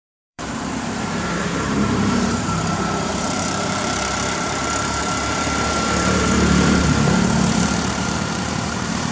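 Car engine and tyre noise from road traffic passing close by, swelling to its loudest about five and a half to six and a half seconds in, after a brief dropout just after the start.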